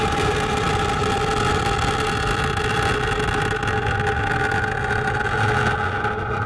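Rocket motor of a missile launching from its launcher: a loud, steady rushing noise with several steady tones running through it, cut off abruptly near the end.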